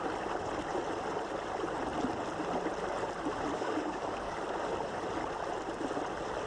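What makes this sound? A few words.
stream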